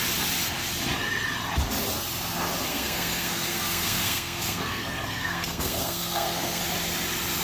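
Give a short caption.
Hot-water carpet extraction stair tool being worked over carpeted stairs: a steady hiss of spray and vacuum suction over a low machine hum. The high hiss cuts out briefly several times as the tool is lifted and moved.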